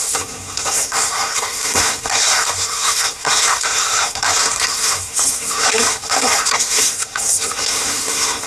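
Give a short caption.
Sewer inspection camera's push cable being fed down the line: irregular clicks, rattles and scraping rubs over a steady faint hum.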